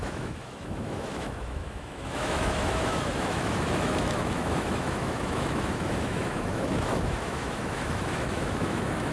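Loud wind buffeting the microphone over rushing water, growing sharply louder about two and a half seconds in.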